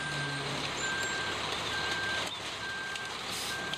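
Backup alarm on a front-discharge concrete mixer truck beeping steadily, about once a second, over the truck's engine running.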